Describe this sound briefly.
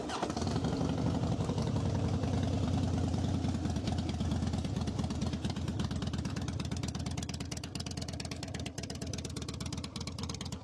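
A 2010 Harley-Davidson Fat Boy Lo's 96-cubic-inch Twin Cam V-twin, fitted with an aftermarket straight-through exhaust, is started.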